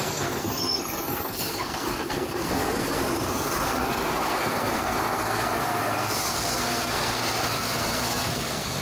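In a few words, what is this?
truck engine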